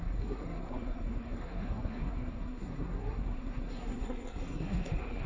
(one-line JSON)
{"title": "Taipei, Taiwan - Take the MRT", "date": "2012-12-05 20:59:00", "latitude": "25.10", "longitude": "121.52", "altitude": "8", "timezone": "Asia/Taipei"}